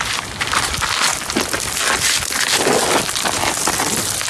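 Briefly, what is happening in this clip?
Footsteps in sandals crunching and scraping on loose gravel and broken concrete rubble while scrambling down a steep slope.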